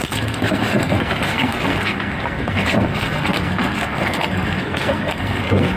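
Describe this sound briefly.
Bubble wrap and plastic packaging crinkling and crackling as it is handled, in irregular sharp clicks over a steady low background hum.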